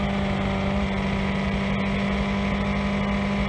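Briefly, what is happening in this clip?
Motorcycle engine running hard at high revs, heard from right beside its exhaust silencer, over steady wind rumble. The pitch sags slowly, climbs.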